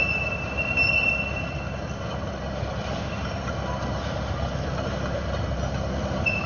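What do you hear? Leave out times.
Mini digger working while new rubber tracks are fitted.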